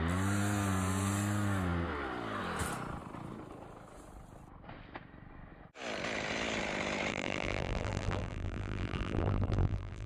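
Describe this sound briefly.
Gas chainsaw revving up and down and cutting into a palm, in three stretches separated by abrupt breaks.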